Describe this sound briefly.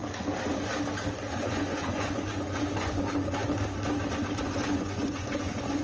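Electric meat grinder running with a steady motor hum while its auger crushes hard candy lollipops, with a dense crackling and grinding as the candy breaks up and is forced through the grinder plate.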